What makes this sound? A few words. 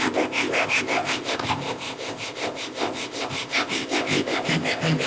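hand saw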